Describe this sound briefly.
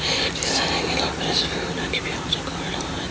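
A woman very faintly whispering a prayer of grace, in soft scattered hisses with no voiced words.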